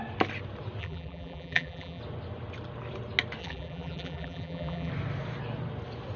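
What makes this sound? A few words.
rooster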